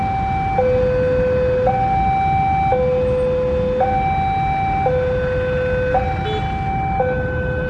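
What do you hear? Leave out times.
Railway level-crossing warning alarm sounding.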